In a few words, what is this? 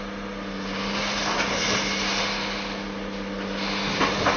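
diesel engine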